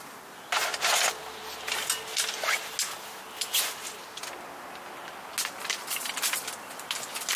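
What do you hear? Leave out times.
Shock-corded metal poles of a folding camp table clacking as the frame is unfolded and fitted together.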